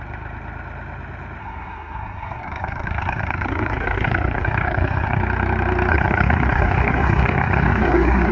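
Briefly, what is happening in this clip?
Massey Ferguson 240 tractor's three-cylinder diesel engine running steadily under load while pulling a tine cultivator.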